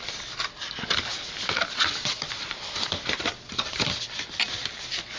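Hands opening a small cardboard box: a run of small, irregular taps, scrapes and flicks of the cardboard and its flap.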